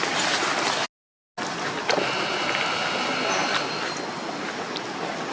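Steady outdoor background hiss that cuts out to silence twice, briefly, with a few faint high chirps and light ticks.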